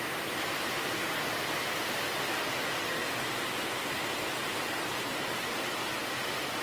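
Rain falling steadily on a corrugated metal roof: an even, unbroken hiss.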